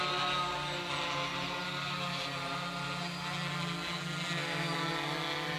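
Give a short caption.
S500 quadcopter's electric motors and propellers buzzing with a steady pitched hum that wavers slightly, growing louder as the drone comes closer and lower.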